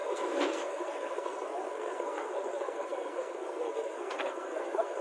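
Diesel engine of heavy earthmoving machinery running steadily, with a brief knock under a second in and a sharp click about five seconds in.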